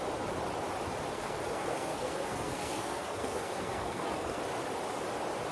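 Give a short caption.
FlowRider sheet-wave machine: a steady rush of pumped water sheeting over the ride surface.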